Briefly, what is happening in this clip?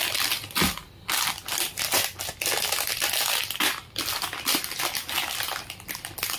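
Plastic packaging being crinkled and handled, an irregular run of rustles and crackles.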